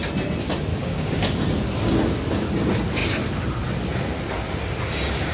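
Freight train's covered hopper cars rolling past: a steady low rumble with irregular clicks and knocks from the wheels over the rail joints, and a few brief faint wheel squeals.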